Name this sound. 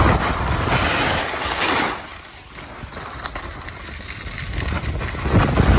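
wind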